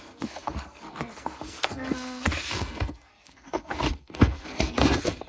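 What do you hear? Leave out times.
Cardboard being handled: a toy's retail box scraping and knocking against the flaps of a corrugated shipping box as it is pulled out, in a string of irregular scrapes and knocks.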